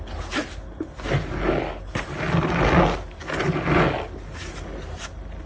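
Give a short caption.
Cornstarch powder squeezed and crumbled in a bare hand.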